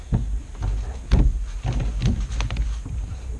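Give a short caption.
Plastic puzzle cubes being handled and set down on a table.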